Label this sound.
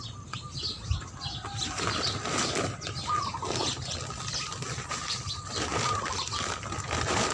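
pouring soil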